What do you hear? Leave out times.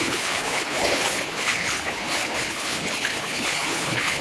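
Footsteps wading through water in a concrete tunnel, with scattered splashes and the rustle of clothing rubbing against the microphone.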